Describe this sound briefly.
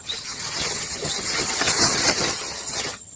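A bird flapping and blundering about in the undergrowth.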